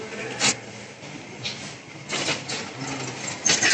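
Water splashing in a plastic tub as a baby moves her legs and hands in it: a few short splashes, the loudest near the end.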